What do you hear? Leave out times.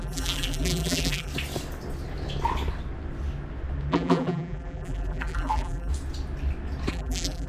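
Water splashing, trickling and being poured from a plastic dipper as a baby monkey is washed by hand in a small tiled bathroom.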